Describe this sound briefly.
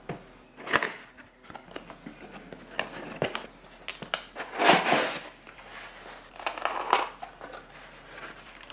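Hands opening a cardboard figure box and unwrapping the figure from a clear plastic bag: irregular crinkling and rustling of thin plastic and cardboard.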